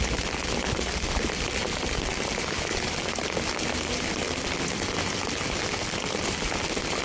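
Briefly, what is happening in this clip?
Steady rain: a dense patter of drops striking a surface.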